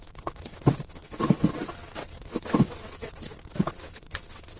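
Footsteps crunching on gravel, roughly one step a second.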